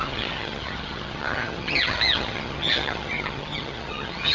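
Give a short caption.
Birds chirping and calling, many short overlapping chirps coming in busy stretches with quieter gaps between.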